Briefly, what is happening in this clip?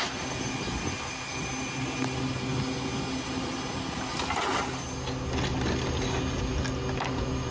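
Diesel Pak-Mor rear loader garbage truck idling steadily.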